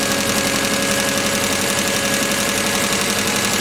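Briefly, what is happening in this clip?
Nissan H20 four-cylinder overhead-valve engine idling steadily with its rocker cover off, the exposed valve train making a rapid, even ticking. It is being run up to operating temperature after new valve stem seals were fitted, ready for the final hot valve-lash setting.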